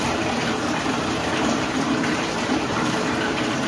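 Water running steadily into a bathtub, an even rushing with splashing during a dog's bath.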